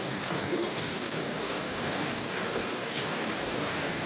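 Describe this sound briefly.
Heavy rain falling steadily, with scattered sharp taps and knocks.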